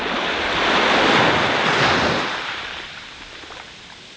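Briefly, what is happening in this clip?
Ocean surf.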